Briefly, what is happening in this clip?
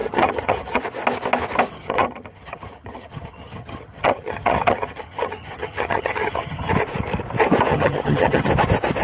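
A cloth wetted with methylated spirits rubbing on a plastic fuel tank and its spout to wipe off old fuel.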